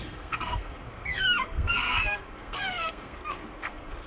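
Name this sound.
puppy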